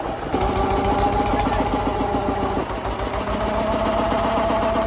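Wooden boat's engine running steadily with a fast, even throb. It gets louder about half a second in, and its pitch shifts slightly around three seconds in.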